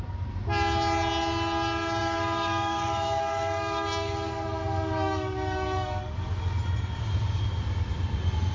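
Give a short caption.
Diesel freight locomotive's multi-chime air horn blowing the grade-crossing signal, long, long, short, long, with each blast sounding several notes at once. The long final blast runs over the rising low rumble of the locomotive passing close by.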